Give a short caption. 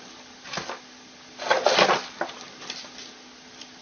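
An Egyptian Mau's paw scrabbling inside a small cardboard box through a hole in its top.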